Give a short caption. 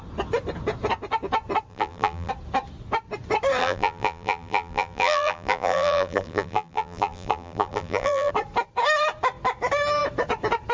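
Barnevelder hens clucking, a busy run of short bending calls with a few brief lulls.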